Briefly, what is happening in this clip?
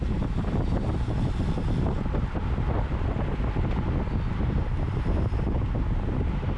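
Wind buffeting the microphone of a camera on a bicycle at racing speed: a loud, steady rushing noise, heaviest in the low end, with a faint steady tone running underneath.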